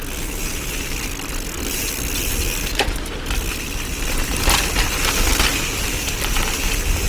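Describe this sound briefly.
Mountain bike ridden fast down a dirt trail: continuous tyre roar and rumble over the ground, with scattered knocks and rattles from the bike over bumps and landings, and wind rushing past.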